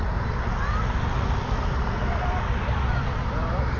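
Cycling team support cars with bicycles on their roof racks driving past in a steady procession: a continuous low rumble of engines and tyres on the road. Spectators chatter over it.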